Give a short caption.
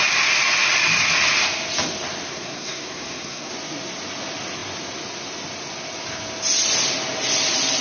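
Automated CNC lathe cell (Doosan Lynx 235 with gantry loader) running with a steady machine hum. Loud hissing blasts of compressed air break in.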